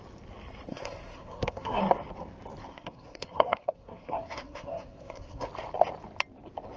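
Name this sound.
fishing gear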